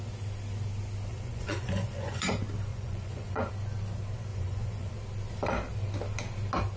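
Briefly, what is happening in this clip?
A spatula knocking, scraping and clinking against a non-stick frying pan and a ceramic plate as cooked scrambled egg is served out. The knocks come singly and irregularly.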